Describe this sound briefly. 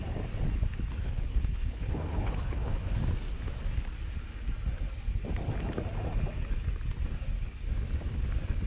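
Santa Cruz Hightower 27.5+ mountain bike riding a dirt forest trail, with scattered clicks and rattles.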